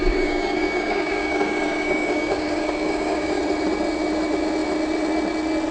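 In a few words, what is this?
coffee grinder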